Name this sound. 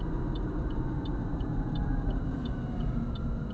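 turn signal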